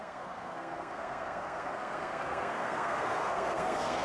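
A vehicle passing by, its noise growing steadily louder and peaking near the end.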